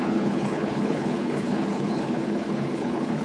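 Steady low rumble of the Space Shuttle Atlantis launch on the NASA broadcast, played over speakers in the room, while the orbiter climbs through maximum dynamic pressure.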